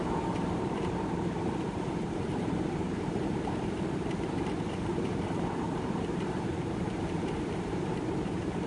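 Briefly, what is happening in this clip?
Steady drone of a car's engine, tyres and wind at highway cruising speed, heard from inside the cabin.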